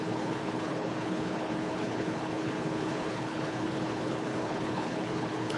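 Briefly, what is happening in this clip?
Steady background hum and hiss, with one constant low tone held throughout, as from a fan or air-conditioning unit running in a small room.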